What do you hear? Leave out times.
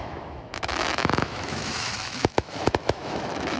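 Fireworks going off.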